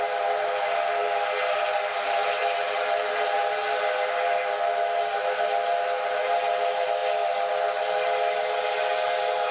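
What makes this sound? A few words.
steam locomotive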